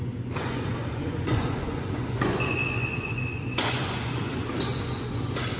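Badminton rally: rackets strike the shuttlecock back and forth, about one sharp hit a second, each ringing briefly in the large hall. The hardest hits come near the end.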